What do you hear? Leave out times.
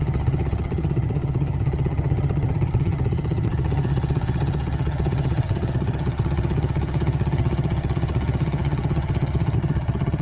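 Dirt bike engine running steadily.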